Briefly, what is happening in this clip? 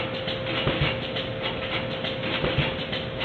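Pouch converting machinery running, with a steady, rapid clattering and ticking of its moving parts.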